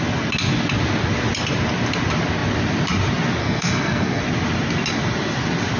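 Sharp metallic clicks and clinks at irregular intervals as a new brake shoe and its hardware are handled and fitted onto the drum-brake backing plate of an Isuzu NPR truck. A steady low hum runs underneath.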